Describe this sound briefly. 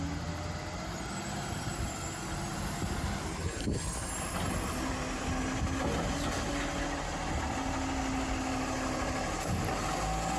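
Garbage truck's diesel engine running, its note stepping up and down in long spells of higher revs as it works, with a few sharp knocks along the way.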